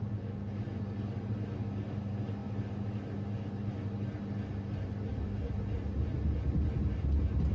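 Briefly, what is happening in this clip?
Samsung front-loading washing machine running mid-cycle: the motor cuts in suddenly with a jolt.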